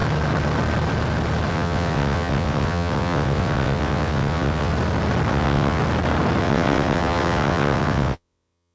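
Wind rushing past the open window of a Cessna 182 in flight, over the steady drone of its piston engine. The sound cuts off suddenly about eight and a half seconds in.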